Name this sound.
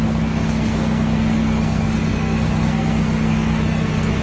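airboat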